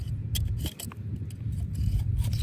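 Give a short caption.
Metal oyster pick tapping, prying and scraping against rock oyster shells fixed to a boulder, a scatter of sharp clicks and scrapes.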